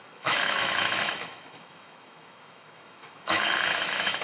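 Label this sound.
sewing machine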